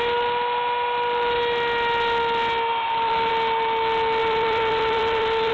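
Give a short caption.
Homemade CNC mill's router spindle whining steadily at high speed as it engraves lettering into a wooden board.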